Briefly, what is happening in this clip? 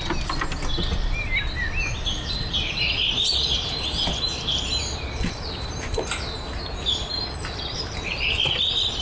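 Small songbirds singing in the forest.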